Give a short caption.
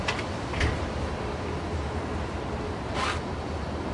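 Steady low outdoor background rumble, with three light clicks of chopsticks and spoons against ceramic bowls and plates.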